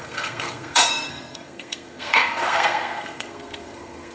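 Steel wheel of a pizza cutter knocking against a wooden board as it cuts through a log of dough, twice. The first is a sharp clink with a short ring about half a second in; the second, about two seconds in, is followed by a brief rasp.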